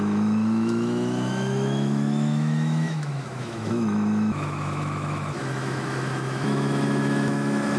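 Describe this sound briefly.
Classic Mini's A-series four-cylinder engine heard loud from inside the small cabin while driving.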